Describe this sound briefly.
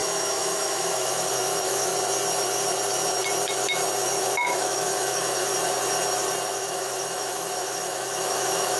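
KitchenAid stand mixer's motor running steadily with its wire whisk beating egg whites in a glass bowl, an even mechanical whine.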